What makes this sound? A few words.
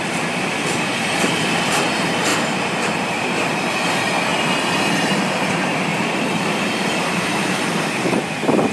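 freight train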